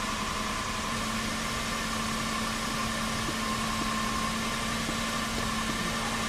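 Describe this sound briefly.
Toyota Land Cruiser 100 Series V8 engine idling steadily, with a constant hum.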